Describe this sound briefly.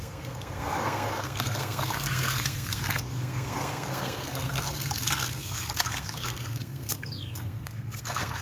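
Gritty sand-cement chunks crushed and crumbled by hand, with many irregular crunches as sand and crumbs fall and trickle into water. A steady low hum runs underneath.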